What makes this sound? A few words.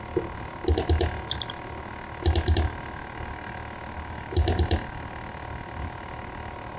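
computer mouse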